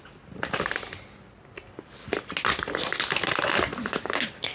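Plastic candy pouch crinkling as it is pulled open by hand. There is a brief crinkle about half a second in, then a dense run of crackling crinkles through the second half.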